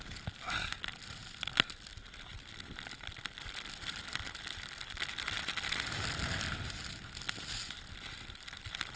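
Crackling rustle and wind noise on a ski action camera's microphone, with a sharp click about one and a half seconds in and a swell of low rumble around seven seconds.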